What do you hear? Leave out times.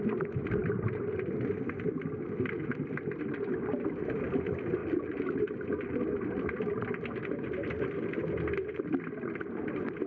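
Muffled underwater rumble with a dense crackle of bubbles from scuba divers' regulator exhaust.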